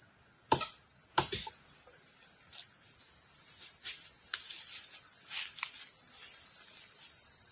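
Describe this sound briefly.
Tropical forest insects droning steadily at a high pitch.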